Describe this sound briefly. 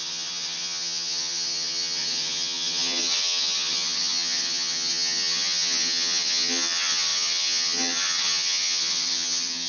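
Cold start of a 50cc two-stroke strimmer engine: four short bursts as the starter cord is pulled.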